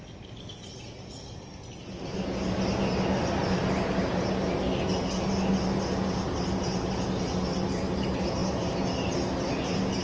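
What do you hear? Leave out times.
Riverside ambience: a steady low drone from a passing cargo ship, under continual high chirping of birds and insects.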